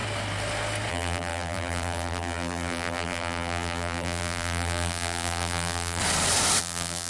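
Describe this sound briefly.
BAT-2 tracked combat engineering vehicle's diesel engine running loud, its low engine note shifting as it drives.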